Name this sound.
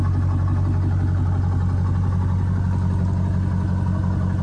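car engine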